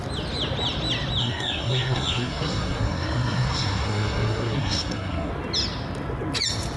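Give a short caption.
Wild birds calling.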